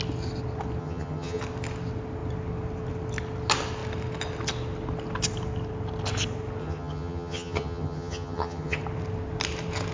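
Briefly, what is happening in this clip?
Spoons clinking against porcelain plates and bowls during a meal.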